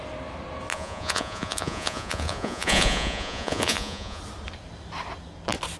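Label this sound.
car tailgate motor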